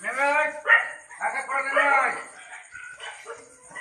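Two long, drawn-out shouts from a raised human voice, each rising and then falling in pitch, followed by quieter, broken voices.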